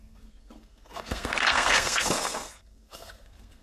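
Clear plastic bag crinkling and rustling as it is handled and pulled away from the box, starting about a second in and lasting under two seconds.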